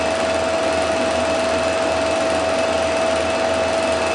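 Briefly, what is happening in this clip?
Film projector running: a steady whir of motor, fan and film mechanism, with a constant high-pitched hum over it and a faint rapid flutter underneath.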